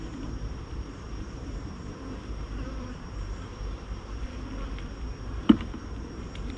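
Honeybees buzzing steadily around an open hive. Near the end a single sharp knock stands out, as the green plastic queen excluder is struck edge-down on the frames.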